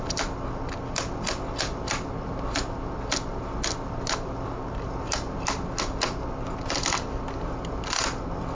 Sound effects > Objects / House appliances
COMCam-Blue Snowball Microphone, CU Fuji Instax Mini 9 Camera, Ratchet Dial Turn Nicholas Judy TDC
A Fuji Instax Mini 9 camera ratchet dial turning.